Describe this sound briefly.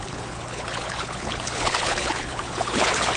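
A large ship's engines droning low and steady, with rushing water that swells a few times.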